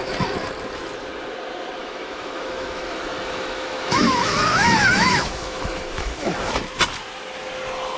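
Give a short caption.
Dirt bike ridden over a forest trail.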